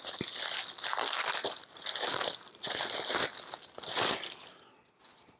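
Packaging rustling and crinkling in a run of bursts as a folded tote bag is worked free of its glued-in cardboard insert. The bursts stop about four and a half seconds in.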